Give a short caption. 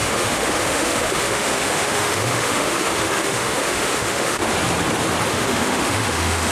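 Shallow rocky river rushing over stones.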